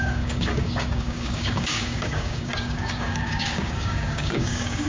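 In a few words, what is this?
rooster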